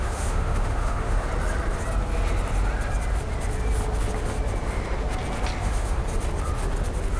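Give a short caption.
Outdoor ambience from a handheld camera carried at walking pace: a steady low rumble of wind and handling noise, with irregular scuffs and scratchy rubbing on the microphone. Faint short bird chirps come through now and then.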